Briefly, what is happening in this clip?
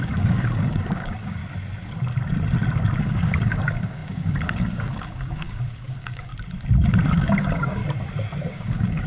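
Scuba diver's exhaled bubbles from a regulator underwater.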